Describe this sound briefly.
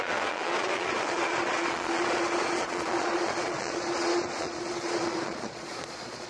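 Airbus A310-304's two GE CF6-80C2A2 turbofan engines at taxi power as the airliner taxis past.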